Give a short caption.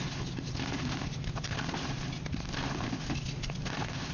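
Blocks of green gym chalk crunching and crumbling in the hands over loose chalk powder, an irregular run of dry crackles and snaps.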